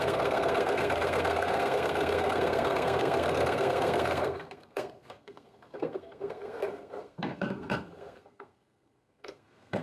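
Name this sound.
sewing machine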